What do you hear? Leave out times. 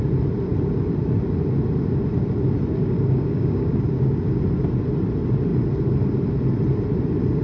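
Steady low rumble inside the cabin of an Airbus A220-300 during its climb after takeoff: the Pratt & Whitney PW1500G geared turbofan engines and the airflow over the fuselage, with a faint steady high whine over it.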